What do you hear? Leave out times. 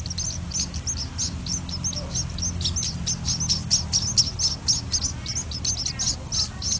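White-rumped munia nestlings begging for food at the nest.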